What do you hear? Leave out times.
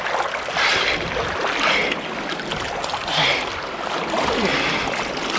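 Choppy seawater splashing and sloshing right at the microphone as a bodyboard is pushed through swell, with irregular splashes throughout and wind buffeting the microphone.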